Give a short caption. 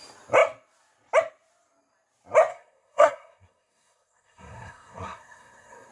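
Dog barking.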